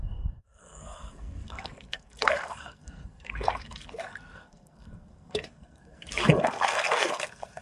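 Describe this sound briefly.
Water sloshing and splashing in a shallow pool as a pot is dipped and moved in it, in several separate bouts.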